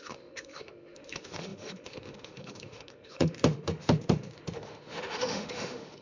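Dry, powdery freezer frost crunching: scattered small crackles, a run of about five loud crunches about three and a half seconds in, then a metal spoon scraping through the frost, over a steady low hum.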